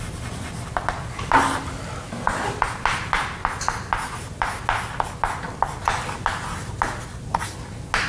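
Chalk writing on a chalkboard: a run of sharp, irregular taps, about two or three a second, as each stroke of an equation is put down.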